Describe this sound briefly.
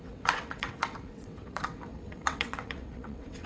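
Plastic dog puzzle feeder being worked by a dog's nose: irregular light clicks and clacks of its flip-up lids and sliding blocks against the plastic tray.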